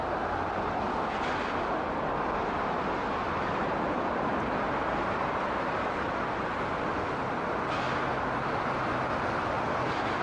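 Yard switcher running as it slowly moves a rake of 115-series railcars, a steady rumble of machinery and wheels on rails, with a few short faint squeaks. The sound cuts off abruptly near the end.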